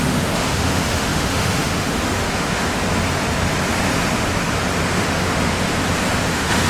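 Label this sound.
ocean surf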